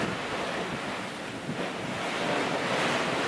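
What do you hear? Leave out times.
Open-ocean waves washing with wind buffeting the microphone, a fairly loud rushing that swells and eases.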